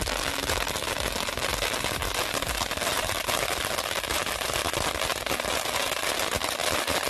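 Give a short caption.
Supreme-brand Hulk Warrior ground fountain firework spraying sparks: a steady loud hiss packed with dense crackling from its crackling stars.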